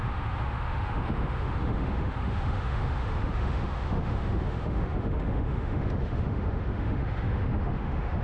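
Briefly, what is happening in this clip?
Steady wind rushing over the microphone of a camera carried by a racing cyclist at speed, buffeting hardest in the low end, with road and tyre noise underneath.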